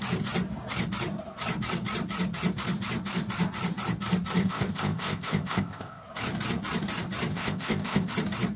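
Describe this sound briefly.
Automatic through-hole component insertion machine at work.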